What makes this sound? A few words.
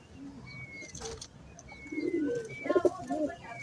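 pigeon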